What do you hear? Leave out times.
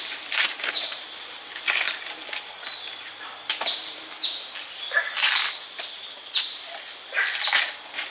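Steady high-pitched drone of insects.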